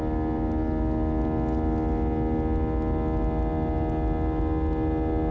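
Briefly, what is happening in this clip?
Airbus A320 jet engines heard from inside the cabin during the climb after take-off: a loud, steady drone with a low rumble and several steady tones that slowly waver.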